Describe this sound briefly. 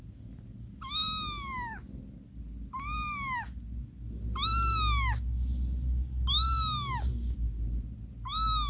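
A newborn tuxedo kitten mewing.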